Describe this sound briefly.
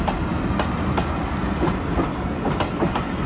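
Class 40 diesel locomotive's English Electric 16-cylinder engine running.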